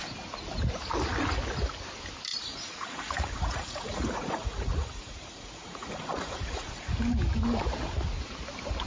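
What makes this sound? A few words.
water splash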